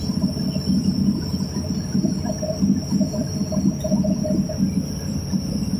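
Excavator's diesel engine idling, an uneven low rumble heard from the cab, with a thin steady high-pitched whine over it.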